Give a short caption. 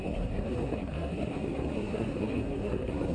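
Motorcycle riding at road speed, heard from a camera mounted on the bike: a steady rush of wind on the microphone over the engine's running noise.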